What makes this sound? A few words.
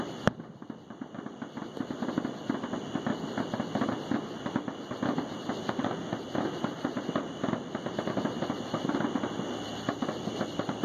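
fireworks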